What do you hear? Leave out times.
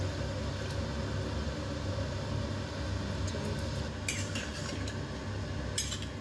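A metal ladle stirring rice in a pressure-cooker pot: soft scraping and turning.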